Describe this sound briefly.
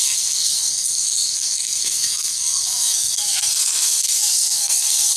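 Hand sickles cutting dry rice stalks.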